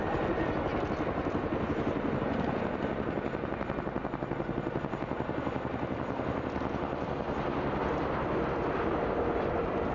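CH-47 Chinook tandem-rotor helicopter flying low and slowly, its rotor blades beating in a fast, steady chop.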